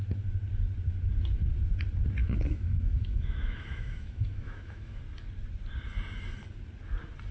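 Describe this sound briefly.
Wind buffeting a small handheld camera's microphone: a continuous low, uneven rumble.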